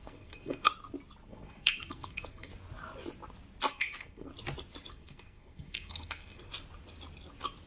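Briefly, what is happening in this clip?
Close-miked chewing and irregular wet mouth smacks and clicks of a person eating red eba (cassava garri) with egusi soup by hand.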